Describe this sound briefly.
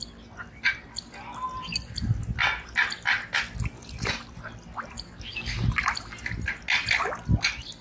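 Irregular small splashes and drips of water with wet squelching, in scattered bursts.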